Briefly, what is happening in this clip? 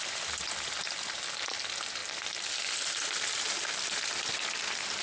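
Crappie fillets sizzling as they fry in hot oil in a pan, a steady hiss with scattered crackling pops.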